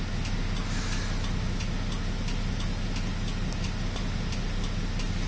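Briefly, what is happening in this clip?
City bus engine idling in slow traffic, heard from inside the cabin as a steady low hum, with a faint regular ticking over it.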